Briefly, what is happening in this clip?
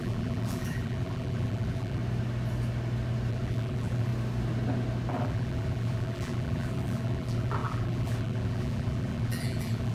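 Steady low electrical hum of kitchen appliances, with a few faint clinks and knocks of things being handled.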